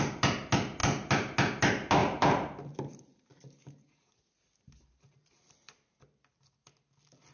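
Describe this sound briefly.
Mallet driving a mortise chisel into white oak to chop a 3/4-inch mortice.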